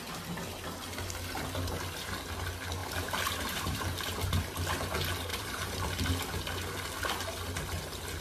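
A bath tap runs, with water pouring and splashing steadily into a part-filled bathtub.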